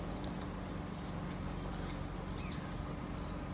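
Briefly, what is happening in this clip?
Steady high-pitched insect chorus, an unbroken drone, with a few faint short chirps over it.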